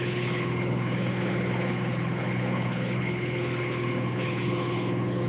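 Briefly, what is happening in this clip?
John Deere 5105 tractor's three-cylinder diesel engine running steadily under load, pulling a two-bottom mouldboard plough through soil.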